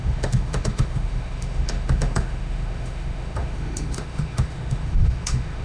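Scattered, irregular clicks of a computer keyboard being typed on, quietly, over a faint steady low hum.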